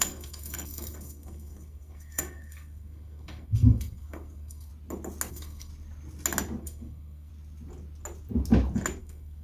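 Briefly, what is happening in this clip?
A chinchilla gnawing a stone block fixed to its cage wire: irregular scraping clicks of its teeth on the stone, wearing down its ever-growing incisors.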